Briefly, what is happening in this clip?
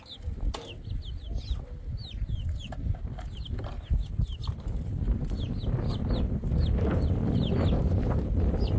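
Chickens with chicks peeping.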